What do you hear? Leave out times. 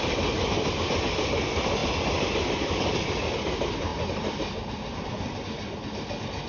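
ALCO WDM-3D diesel locomotive running through at full throttle with its express train.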